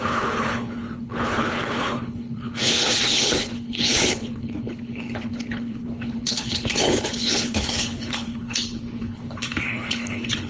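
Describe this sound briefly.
A person eating thick Neoguri instant noodles: repeated slurps and chewing.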